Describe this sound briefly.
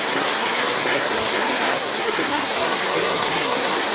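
Heavy thunderstorm downpour, rain hammering steadily on the road and parked cars, with water pouring off roof spouts.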